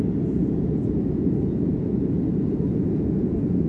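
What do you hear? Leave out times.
Steady low rumble of a jet airliner's cabin in flight: engine and airflow noise heard from inside the cabin, even and unchanging.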